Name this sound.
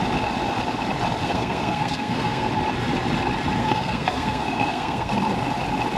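lathe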